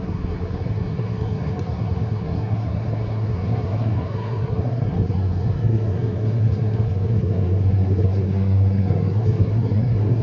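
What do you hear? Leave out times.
Cummins ISL9 inline-six diesel engine of a 2010 NABI 40-SFW transit bus running, heard from inside the bus along with road noise, a steady low drone whose pitch rises and falls in places.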